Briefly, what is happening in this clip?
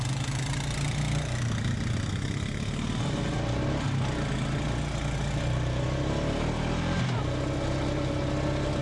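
Honda ATV's single-cylinder four-stroke engine running steadily while riding, with a few small rises and falls in engine speed and a constant rushing noise over it.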